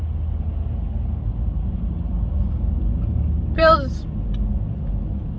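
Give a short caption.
Steady low vehicle rumble, as heard inside a car.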